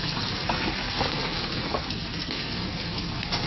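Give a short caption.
Steady rushing water noise, with a faint low steady engine hum from a small SUV crawling over rocks and a few light scattered clicks.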